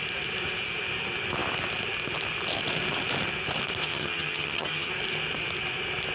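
Steady outdoor background hiss, with a scattering of light clicks and ticks from about one and a half to four and a half seconds in.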